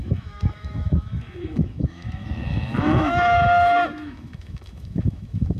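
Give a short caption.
Angus heifer weaners mooing: several calls.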